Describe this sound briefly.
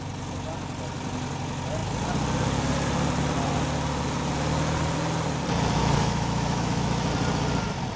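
Car engines running, with voices in the background.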